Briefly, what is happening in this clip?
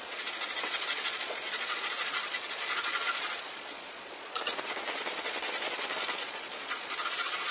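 A hand rubbing and scrubbing the top of a stove.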